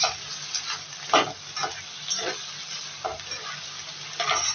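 Pork and sliced chilli peppers sizzling in a non-stick wok while a spatula stirs and tosses them, scraping and clattering against the pan every half second or so over a steady frying hiss.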